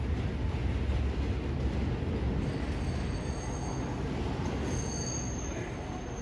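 R32 subway train running on elevated track as it moves away, a low rumble slowly easing off. Thin, high wheel squeals from the curving track come in about three seconds in and again about five seconds in.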